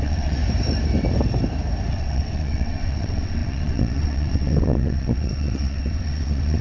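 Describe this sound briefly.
Loaded coal train rolling past: a steady heavy rumble of the cars on the rails.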